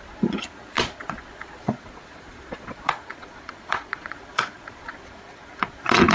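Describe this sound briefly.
Silicone pop-it fidget toy clicking and popping under a dog's paws: irregular sharp clicks, with quick flurries of many clicks now and then.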